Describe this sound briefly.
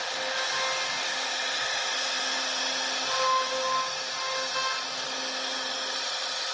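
CNC router spindle running at high speed with a steady whine as its bit routes a bead moulding into wood, over a hiss of cutting.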